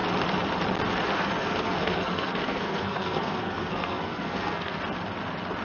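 Steady hiss of rain and tyres on a wet road, heard from inside a small kei van's cabin, easing off slightly toward the end.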